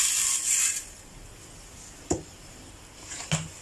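Granulated sugar poured from a glass into a mixing bowl onto soft butter, a dry hiss lasting just over a second. A few light knocks follow.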